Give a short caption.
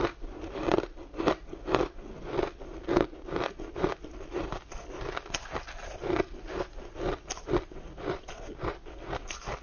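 Blue-tinted crushed ice being bitten and chewed.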